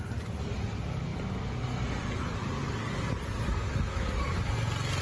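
Honda Mega Pro single-cylinder four-stroke motorcycle engine idling steadily with an even low pulse, through an aftermarket Andispeed exhaust.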